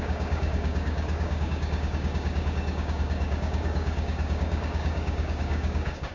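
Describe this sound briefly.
1999 Kawasaki Prairie 400 ATV's single-cylinder four-stroke engine idling steadily with an even pulse, running on its freshly rebuilt carburetor.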